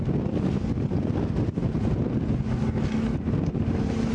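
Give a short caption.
Phoenix bass boat running at speed through rough chop: heavy wind buffeting on the microphone over the steady drone of its 250-horsepower outboard, with the hull knocking and spraying through the waves.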